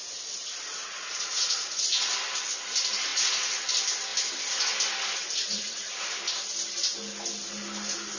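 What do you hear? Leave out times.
Shower water running and splashing onto a smartphone held in the spray.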